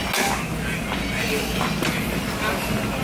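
Steady low hum of a store's background, with one sharp click a little under half a second in and a few fainter handling clicks.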